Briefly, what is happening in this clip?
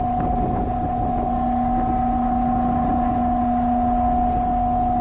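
A ship's machinery runs with a steady drone, a constant low hum and a higher hum held throughout, over a rough rumble of wind buffeting the microphone.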